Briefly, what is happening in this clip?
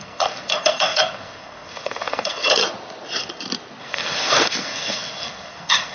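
Metal camp cookware and utensils clinking and clattering as they are handled, in scattered short knocks, mixed with bursts of rustling and crinkling.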